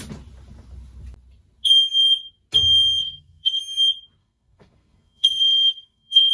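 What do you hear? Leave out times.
Smoke detector alarm sounding in its three-beep pattern: two groups of three short, high-pitched beeps with a pause between them, set off by smoke from burning PLA plastic.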